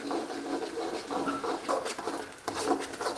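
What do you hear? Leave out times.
Metal spatula scraping and tapping against an iron wok in quick, irregular strokes as eggs are broken up and scrambled, with the eggs sizzling underneath.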